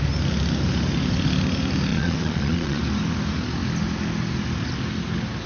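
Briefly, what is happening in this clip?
A low, steady engine hum.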